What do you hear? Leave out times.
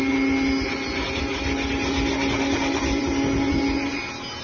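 Dremel rotary tool with a small wheel, whining steadily as it carves foam insulation board.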